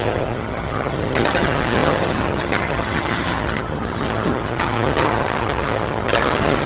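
Ice hockey play at the goal mouth: skate blades scraping the ice and sharp clacks of sticks and puck, a cluster of them about one and a half seconds in and several more single ones later, over a steady low hum.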